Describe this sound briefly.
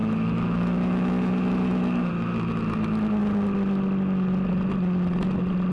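Suzuki TL1000R's V-twin engine running hard under the rider, its note rising and falling with the throttle, with abrupt drops in pitch at gear changes.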